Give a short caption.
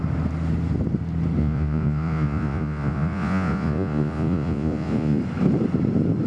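Old Ford pickup's engine running hard as the truck churns through a mud bog.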